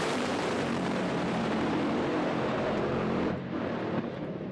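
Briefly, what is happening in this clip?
Two Top Fuel dragsters at full throttle just after launch: a deafening, crackling engine roar that fades as they pull away down the track.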